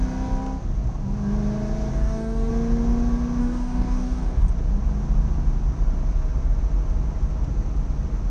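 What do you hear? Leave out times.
Car engine heard from inside the car, accelerating hard through the gears.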